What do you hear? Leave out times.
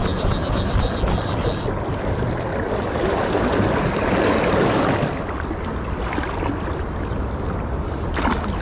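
Kenai River water rushing and lapping around a wading angler.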